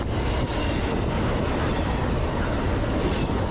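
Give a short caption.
Double-stack intermodal freight cars rolling past close by at speed: a steady, loud rumble of steel wheels on rail, with faint high wheel squeal now and then.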